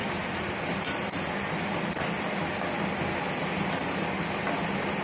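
A metal spoon clinking against a stainless steel pot while stirring a boiling liquid: about five sharp clinks, the loudest a little under one and a half seconds in, over a steady background hiss.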